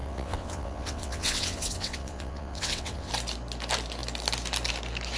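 Crinkling and crackling of foil trading-card pack wrappers being handled and gathered up, a busy run of small crackles over a steady low hum.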